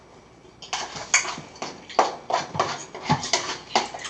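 Eating sounds from someone eating spinach out of a bowl: after a quiet first second, a string of short, irregular clicks and smacks, several a second.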